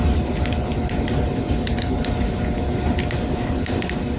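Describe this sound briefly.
Pin vise hand drill being twisted by hand, its fine bit cutting into a tiny white part.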